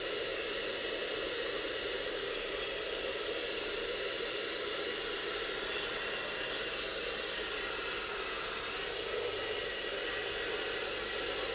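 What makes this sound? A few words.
hair dryer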